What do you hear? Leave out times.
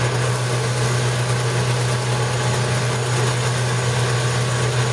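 Stripe Hog line-removal truck at work.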